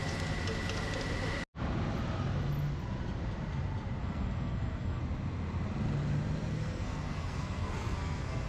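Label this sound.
traffic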